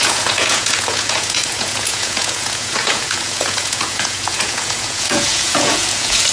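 Beef and eggs frying in pans with a faint, steady sizzle, under small clicks and scrapes of a spoon serving rice onto plates. A single sharp click about four and a half seconds in.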